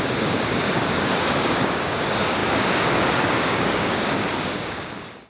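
Ocean surf breaking on a beach, a steady wash of waves with wind buffeting the microphone, fading out about five seconds in.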